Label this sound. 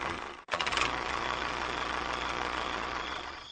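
countdown timer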